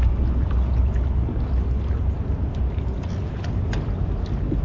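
Water lapping against a plastic kayak hull, under a steady low rumble of wind on the microphone, with a few light ticks scattered through.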